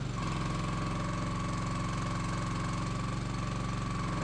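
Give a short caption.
Small engine driving a Kranman log loader's hydraulics, running steadily under a constant high whine, with occasional knocks as the crane and grapple work the logs.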